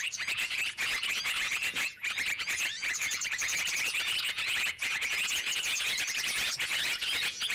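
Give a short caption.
Dense, unbroken chattering calls of many yellow-vented bulbuls (trucukan), played loud as a bird-trapping lure recording meant to draw wild birds down.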